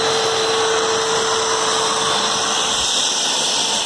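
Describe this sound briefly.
Samsung SC4130 canister vacuum cleaner running, drawing air in through the open end of its hose wand with a steady whooshing hum.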